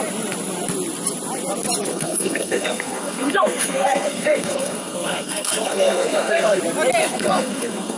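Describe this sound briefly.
Players shouting short calls to each other during a football match, with several sharp thuds of the ball being kicked.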